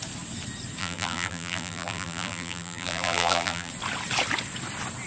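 Water splashing and sloshing around a small fishing boat, with short irregular splashes over a steady low rumble. The splashing swells into a louder stretch about three seconds in.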